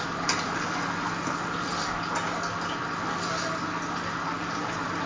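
Fish curry simmering in a metal karahi over a gas burner: a steady bubbling hiss. A few light clicks come from the flat spatula against the pan as the curry is stirred.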